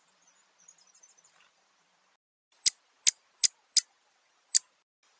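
Five sharp taps, unevenly spaced, from a small bird pecking at seed on a feeder tray. Faint, short, high bird chirps come before them.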